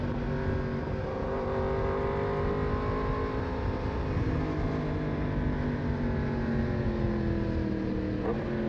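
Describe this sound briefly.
Yamaha MT-10's crossplane inline-four engine heard from the rider's seat.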